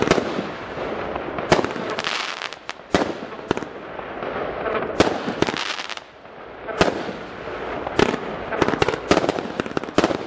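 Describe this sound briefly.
Aerial fireworks launching and bursting: many sharp bangs, often coming in quick clusters, over a continuous noise of the display.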